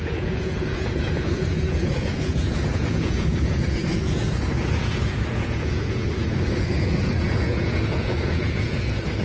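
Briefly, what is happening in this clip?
Union Pacific diesel locomotive's air horn sounding a chord for a grade crossing.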